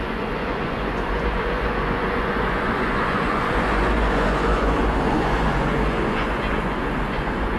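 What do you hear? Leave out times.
Trains crossing a steel girder railway bridge.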